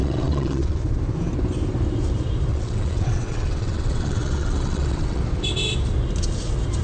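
Inside a moving car: a steady low rumble of engine and road noise, with a brief high tone about six seconds in.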